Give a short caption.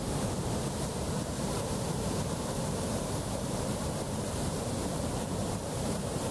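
Loud, steady rush of the Kicking Horse River's whitewater rapids pouring over and around rock ledges.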